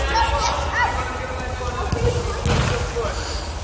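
Footballs being dribbled and kicked on artificial turf: scattered soft ball touches, with a couple of sharper kicks a little past halfway, over faint children's voices and a low rumble.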